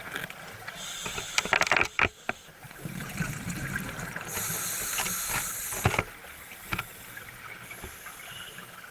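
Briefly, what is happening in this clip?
Scuba diver breathing through a regulator underwater.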